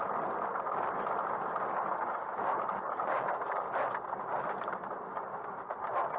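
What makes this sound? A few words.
glider landing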